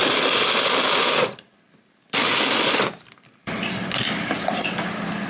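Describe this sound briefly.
Lacuzin electric hand blender's chopper attachment running, mincing carrot, crab stick and green vegetables in its plastic bowl.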